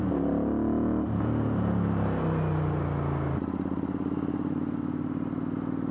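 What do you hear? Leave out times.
Royal Enfield Interceptor 650's parallel-twin engine running through an aftermarket Red Rooster slip-on exhaust while riding. The engine note climbs in pitch as the bike accelerates and falls away as it slows, with a couple of short sharp breaks along the way.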